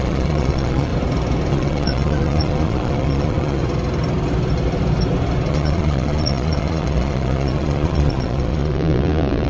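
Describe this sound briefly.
LS MT347 compact tractor's diesel engine running steadily with no let-up, as the tractor heads out to work the next field.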